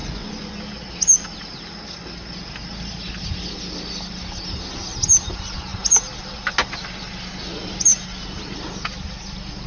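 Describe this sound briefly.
Southern red bishop giving short, sharp, high chip notes that drop quickly in pitch, about seven of them at irregular intervals. Under them runs a steady low engine hum.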